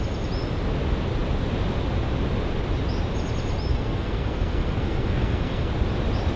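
Steady rush of the K50 (Hang Én) waterfall nearby, a loud, even wash of falling water.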